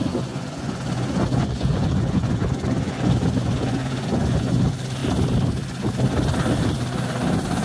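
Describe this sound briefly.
Westland Sea King helicopter hovering low and setting down, its main rotor beating over the running twin turboshaft engines.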